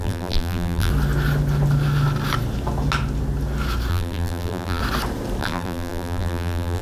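A person eating yogurt from a spoon: soft chewing and mouth sounds with a few sharp clicks, over a steady low hum.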